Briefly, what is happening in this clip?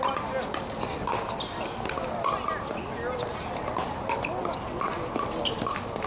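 Pickleball paddles hitting a hard plastic ball again and again, as sharp clicks, both on this court and on neighbouring courts, over the voices of players and spectators talking.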